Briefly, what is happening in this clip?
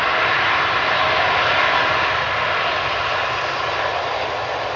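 Boeing 787 Dreamliner's jet engines at take-off power during the take-off roll.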